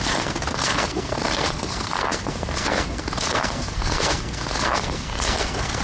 berlin hbf, approaching - berlin hbf, approaching by feet, snow
05.01.2009 19:30, approaching main station by feet, snow, -10°
Hauptbahnhof, 5 January, 19:30